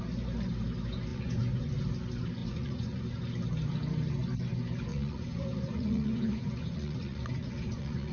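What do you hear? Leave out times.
A steady low hum, with a few faint wavering tones drifting above it.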